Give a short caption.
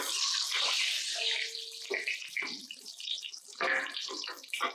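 Paneer-stuffed whole tomatoes frying in hot oil in a steel kadai: the oil sizzles with a steady hiss broken by irregular crackles.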